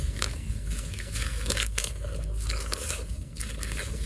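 A hand digging and squelching in wet mud and muddy water of an eel hole, with irregular short wet slaps and crackles over a steady low rumble.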